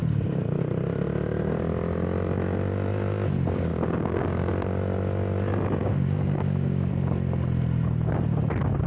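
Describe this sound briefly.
Honda CBR150R's single-cylinder engine running while riding through traffic, its pitch rising and falling as the bike speeds up and slows.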